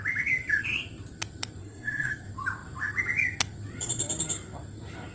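White-rumped shama singing short whistled phrases that rise and fall. The phrases are broken by a few sharp clicks, and a fast burst of high ticking chatter comes near the end.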